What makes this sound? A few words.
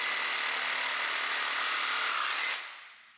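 reciprocating saw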